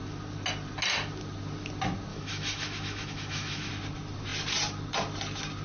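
Nonstick frying pan shaken and slid on a gas stove's metal grate, giving a few short scrapes and knocks, the loudest about a second in, over a low steady hum.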